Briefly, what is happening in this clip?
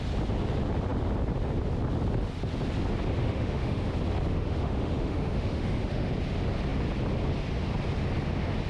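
Motorboat engine running steadily at speed while towing, its low drone mixed with wind buffeting the camera microphone and the rush of the churning wake.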